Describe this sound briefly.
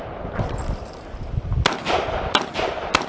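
AR-style rifle firing a stage string.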